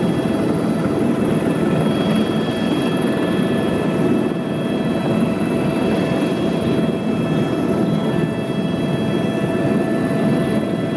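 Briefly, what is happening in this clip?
Helicopter engine and rotor heard from inside the cabin during lift-off and climb: a loud, steady drone with constant high whines over it.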